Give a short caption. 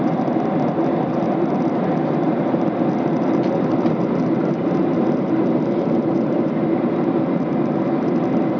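Steady drone of a jet airliner's cabin at cruise: the rush of air along the fuselage and the engines' hum, even and unchanging.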